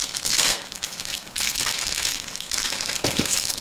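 Plastic wrapper of a trading-card pack being torn open and crinkled by hand, in repeated bouts of crackling.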